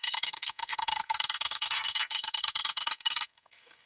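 Rapid metallic clicking of a ratchet wrench being worked on a loader gearbox shaft fitting, stopping suddenly about three and a half seconds in.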